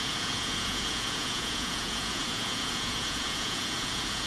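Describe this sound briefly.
Steady engine and airflow noise heard inside an aircraft during its descent, with a constant high whine over the roar and no change in level.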